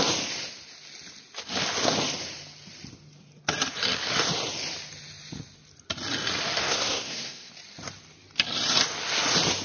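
A rake dragging through a pile of wet leaves, sticks and mud, scraping and rustling in repeated strokes, about one every two seconds.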